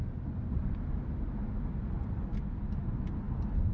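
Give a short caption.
Cabin noise of a 2013 Acura ZDX at highway speed: a steady low rumble of tyres and road with the engine running underneath.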